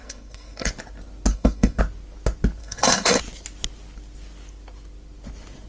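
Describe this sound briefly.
Clear acrylic stamp block and ink pad knocking and clicking against a craft desk while a clear stamp is inked and pressed down: a scattered run of light clicks.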